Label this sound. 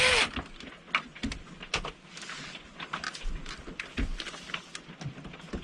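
drill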